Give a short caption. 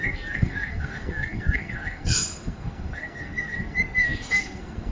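Pet birds chirping in short, quick warbling phrases, one after another, with a few sharp knocks.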